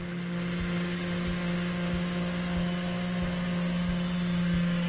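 Electric orbital sander with a dust-extraction hose running steadily on a wooden cap rail: a constant motor hum under the hiss of the sanding pad on the wood.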